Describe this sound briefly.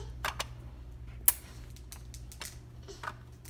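Small plastic dollhouse pieces clicking and clacking as they are handled and fitted together.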